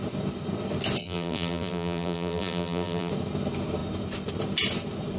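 Metal kitchen tongs clinking against a stainless steel pot and a clay pot as abalone pieces are lifted across: a few sharp, scattered clicks, the loudest two near the end.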